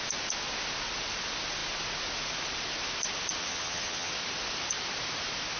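European robin's sharp, high 'tic' calls: two quick pairs and then a single tick near the end, over near silence.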